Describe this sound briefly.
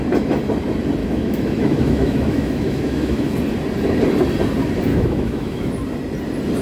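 Freight train of tank cars and covered hoppers rolling past at close range.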